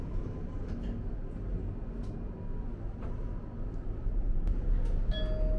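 Passenger lift travelling, a steady low rumble with a few faint clicks, then a single steady beep just under a second long near the end.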